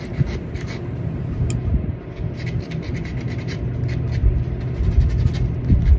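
A small hand sanding tool scratching back and forth in quick short strokes over a small painted bat cutout, rubbing through the black paint to distress it.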